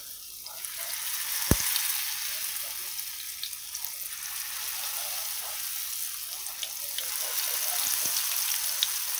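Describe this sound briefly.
Vegetarian fritters of batter, diced vegetables and tofu deep-frying in hot oil in a pan, with a steady sizzle that swells and eases, and a few sharp clicks.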